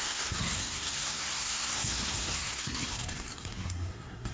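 Aerial fireworks bursting into crackling gold stars: a dense, continuous crackle of many tiny pops, with a few dull low booms underneath.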